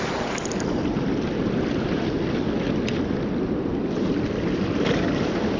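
Swollen, high river current rushing steadily, with wind buffeting the microphone and a few faint clicks.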